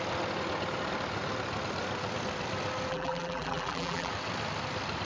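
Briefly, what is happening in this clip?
Several vintage farm tractors driving past slowly in a line, their engines running steadily.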